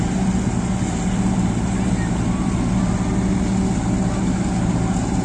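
Engine of a sailing catamaran motoring slowly under power, a steady low hum with an even drone.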